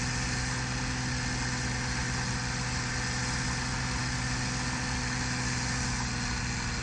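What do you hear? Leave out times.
Ultralight trike's 40-horsepower Japanese engine running steadily in flight, one even engine note with a steady rush of noise over it.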